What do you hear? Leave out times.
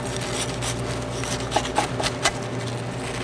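Knife cutting through the crisp breaded crust of a deep-fried cheese pork cutlet on a wooden cutting board: runs of crackly crunches.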